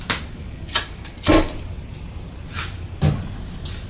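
A handful of separate sharp clicks and light taps while an alcohol stove is being lit, the loudest about one and a half seconds in.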